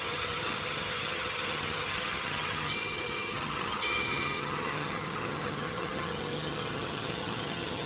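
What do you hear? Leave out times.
Maxxi Bimo 110 rice combine harvester running steadily while harvesting, a loud, even engine and threshing drone with a constant whine.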